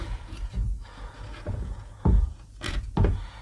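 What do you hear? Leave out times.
Mora carving knife paring the rough fibres from the rim of a drilled hole in a pine board: short scraping cuts with a few sharp clicks and knocks.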